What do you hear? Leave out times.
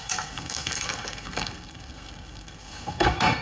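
Pan-cooking clatter.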